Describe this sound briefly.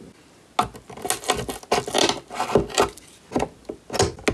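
Old covering material being torn and peeled away from the wooden frame of a vintage suitcase, in long ripping, scraping pulls.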